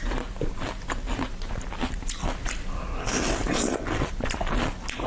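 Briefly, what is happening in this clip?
Close-miked biting and chewing of a frozen basil-seed ice slab: a dense run of crunching, crackling clicks.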